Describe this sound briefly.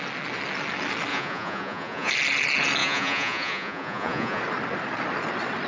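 Onboard sound of an electric RC model Cessna 150 in flight: steady wind rush over the airframe with the faint hum of its electric motor and propeller.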